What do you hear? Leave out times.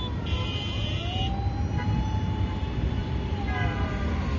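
An emergency vehicle's siren wailing.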